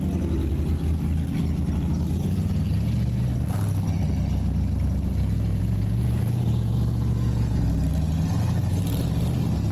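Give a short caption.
Off-road rock crawler's engine running and revving up and down.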